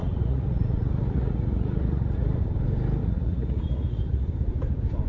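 Motor scooter running at low speed as it pulls over, with a steady low rumble of wind on the microphone and street traffic around.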